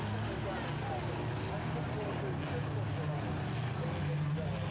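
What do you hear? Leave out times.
Engines of racing vans running hard around an oval track, a steady loud din, with spectators' voices mixed in.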